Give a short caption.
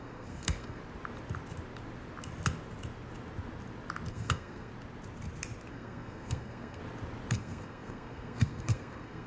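Handheld cosmetic pencil sharpener being worked on an eyebrow pencil.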